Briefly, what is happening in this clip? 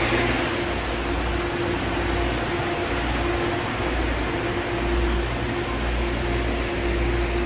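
MTR Airport Express train running, a steady rumble of wheels and running gear under a constant mechanical hum.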